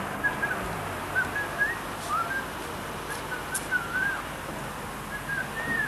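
A string of short, high whistled chirps, irregular and unevenly spaced, some gliding up and some down, over a steady low background noise.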